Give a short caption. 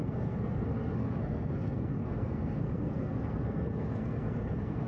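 Steady low rumble of a ship's engines and machinery heard from on deck, an even hum with no change in level.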